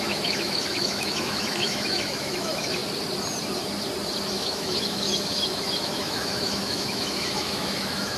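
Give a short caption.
Distant EMD WDP4 diesel locomotive approaching, its engine a steady low drone.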